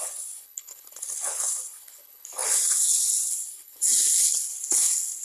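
Oil palm fronds rustling and scraping in repeated bursts as a long-pole harvesting sickle is worked against them. The two loudest, sharpest bursts come about four and five seconds in.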